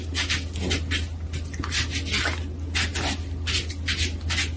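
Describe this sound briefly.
A poodle's claws clicking and scrabbling on a hard wooden floor in many quick, irregular taps as it hops and dances around, over a steady low hum.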